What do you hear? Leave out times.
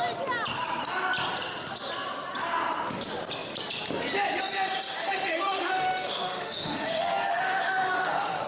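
Spectators and players shouting over one another in a large gym, with a basketball bouncing on the hardwood court.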